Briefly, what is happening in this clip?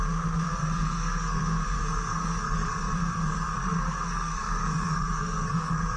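Yamaha snowmobile running at speed over snow.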